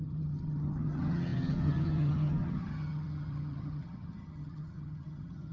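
Mercedes GT's engine heard from inside the cabin as the car accelerates away. The engine note climbs for a couple of seconds, peaks, drops back about three seconds in, then settles into a steady lower run.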